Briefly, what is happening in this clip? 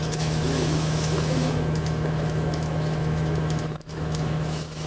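Light metallic clicks and handling of brass valve parts and a screwdriver during reassembly of a sprayer pump's unloader valve.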